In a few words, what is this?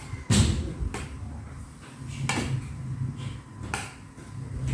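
cutlery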